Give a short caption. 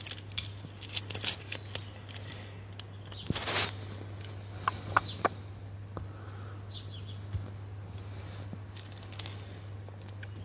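Scattered small clicks and light rattles.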